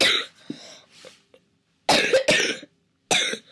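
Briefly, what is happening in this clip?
A girl coughing in several loud, breathy bursts.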